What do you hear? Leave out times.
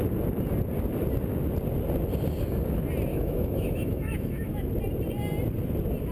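Wind buffeting the microphone: a steady, loud, rough low rumble.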